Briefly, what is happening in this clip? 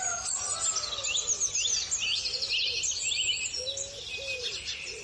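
Dawn chorus of many songbirds chirping and trilling over one another, with a lower call repeated again and again underneath, over a steady low background rumble.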